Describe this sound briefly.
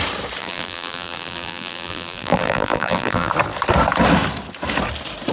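Handling noise: rustling and rubbing on the phone's microphone.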